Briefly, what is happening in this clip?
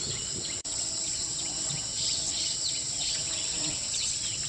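Steady, high-pitched chorus of insects, with a few splashes of water from someone wading and reaching into a shallow, muddy paddy pool.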